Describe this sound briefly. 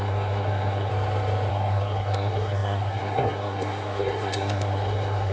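Metal lathe running with a steady motor hum while a twist drill in the tailstock chuck bores into the spinning metal workpiece.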